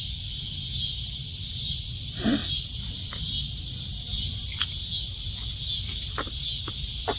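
A steady high chorus of insects, with a few soft clicks and a short rustle of small items being handled.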